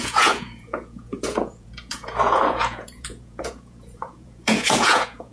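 Spatula scraping and knocking against a pan while a heap of chopped vegetables is stirred and turned. The vegetables rustle with irregular clatters, the loudest a little after four and a half seconds in.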